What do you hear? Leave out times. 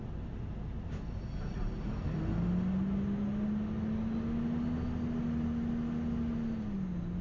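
Running sound inside a Nissan Diesel KL-UA272KAM city bus: steady engine and road noise.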